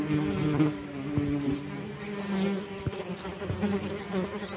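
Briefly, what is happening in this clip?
Wasps buzzing in flight: several wing hums at slightly different pitches that come and go.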